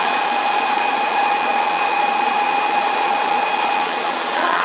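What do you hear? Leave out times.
N700 series shinkansen pulling out of a station and passing close by, a steady rushing run of wheel and body noise.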